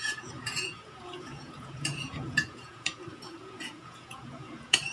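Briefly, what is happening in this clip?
Metal spoon and fork scraping and clinking against a ceramic plate while scooping up rice, in short, irregular strokes with quieter pauses between.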